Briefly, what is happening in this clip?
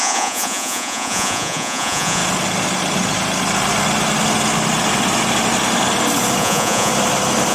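Dump truck's diesel engine running.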